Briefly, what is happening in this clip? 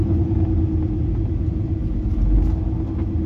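Heavy truck's diesel engine droning steadily with low road rumble, heard inside the cab while driving.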